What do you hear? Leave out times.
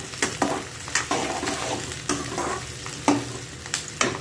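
Sliced onions sizzling in hot oil in a metal kadai as they are fried toward golden, with a metal spoon scraping and knocking against the pan as they are stirred.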